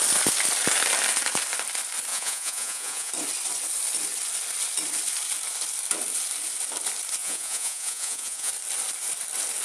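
Chopped onions sizzling as they hit hot oil in a kadai. The sizzle starts suddenly, is loudest at first, then settles into a steady frying hiss. A slotted spoon knocks and scrapes against the pan every second or so as the onions are stirred.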